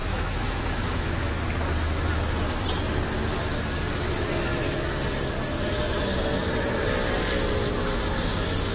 Chinatown, Den Haag, Nederland - Gedempte Gracht
Binaural recording on a busy Saturday afternoon.
Zoom H2 with Sound Professionals SP-TFB-2 binaural microphones.